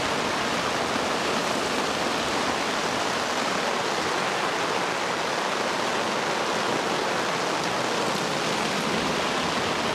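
Heavy thunderstorm rain pouring down, heard from under a pop-up canopy as a loud, steady hiss.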